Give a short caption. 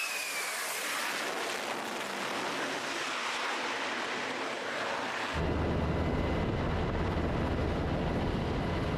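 A jet fighter flies past low with a falling jet-engine whine.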